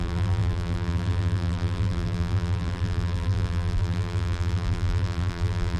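Steady low rumble of a vehicle on the move: engine and road noise, even throughout with no sudden events.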